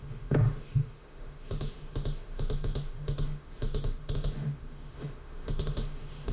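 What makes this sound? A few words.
computer keyboard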